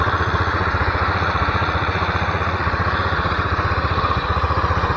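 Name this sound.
motorcycle engine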